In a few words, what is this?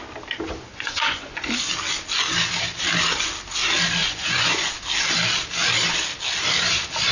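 paint roller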